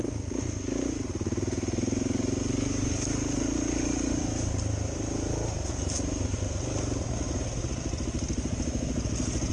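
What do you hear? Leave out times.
Suzuki DR 400 dual-sport motorcycle's single-cylinder four-stroke engine running on the move, its pitch rising and falling again and again as the throttle opens and closes, with a few sharp clicks.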